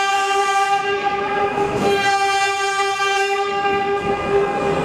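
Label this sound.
subway train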